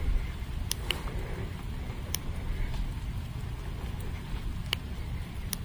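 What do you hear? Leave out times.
Rain falling.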